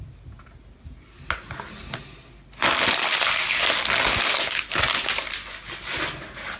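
Packaging crinkling loudly as it is crumpled in the hands, starting about two and a half seconds in and thinning into smaller crinkles near the end, after a few faint clicks.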